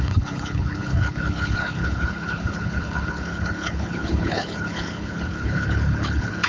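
Motorcycle engine running as it rides along a road: an uneven low rumble, with a thin steady high whine that stops about six and a half seconds in.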